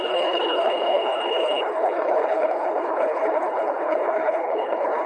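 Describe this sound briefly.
O scale MTH RailKing R-21 Redbird subway model train running past on its track: a steady rolling and motor rumble.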